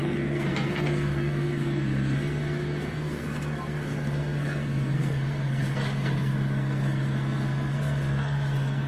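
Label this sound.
RC excavator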